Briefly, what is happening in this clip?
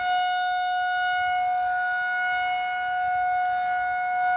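Federal Signal 2001-SRNB outdoor warning siren sounding its steady alert tone for a monthly test. It holds one unchanging pitch with a strong overtone an octave above.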